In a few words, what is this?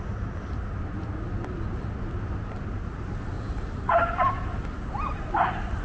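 dog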